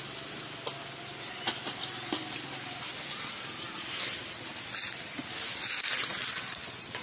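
Ostriches pecking at leafy greens in a metal feed bowl: scattered sharp clicks and pecks, with a brief rustle about six seconds in.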